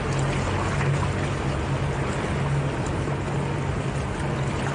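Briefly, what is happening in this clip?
Small motorboat's engine running steadily at low cruising speed, a low even hum, with water washing along the hull.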